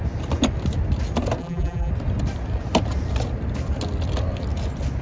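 A few sharp clicks and knocks of tools and parts being handled under the hood, over a steady low rumble.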